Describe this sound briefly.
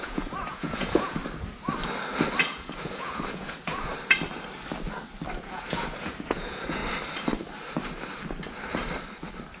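Footsteps of a person walking along a stone-paved path, a steady run of short hard clicks.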